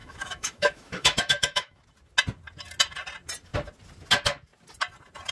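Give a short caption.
A hammer knocking on the edges of a rusty sheet-steel panel piece: irregular sharp metallic knocks, some hard with a short ring, others light taps.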